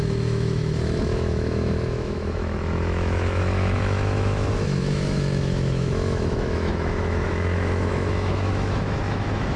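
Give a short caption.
Hi Speed Infinity 150 cafe racer motorcycle's 150 cc engine running under way.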